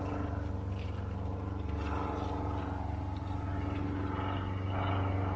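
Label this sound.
car engine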